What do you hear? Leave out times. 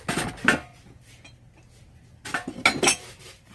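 Metal tins, a cast iron teapot and a wooden box being set down into a plastic laundry basket.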